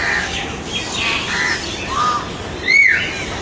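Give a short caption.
Hill mynas calling: a busy run of loud whistled notes, rising and falling glides and sharp clicks.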